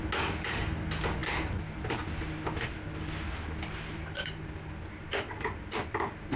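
A dozen or so sharp clicks and light knocks at irregular intervals as hands work at the plastic control panel of a Sharp single-tub top-loading washing machine being taken apart. A faint steady hum runs underneath.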